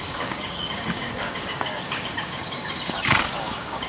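Birds chirping in the surrounding trees, with a short, loud burst of noise about three seconds in.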